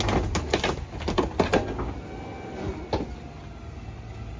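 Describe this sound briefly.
Leach 2R-III rear-loader garbage truck running its packer cycle: the CNG engine and hydraulics run steadily with a wavering whine while the packer blade comes down on a mattress and bagged trash.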